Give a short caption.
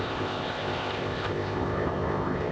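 Loud, steady, heavily distorted rumbling noise with faint steady tones inside it: a logo's audio run through distortion effects.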